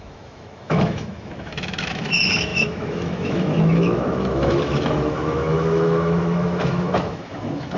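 Electric railcar pulling away under power. A sharp clack about a second in, then the traction motors and gears whine, rising steadily in pitch as it gathers speed, and the sound falls away near the end as power comes off.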